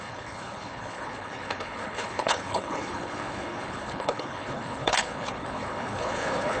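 Hands handling a nitro RC truck's plastic body and parts: a few scattered sharp clicks and knocks, the loudest about two seconds in and a quick double click about four and a half seconds in.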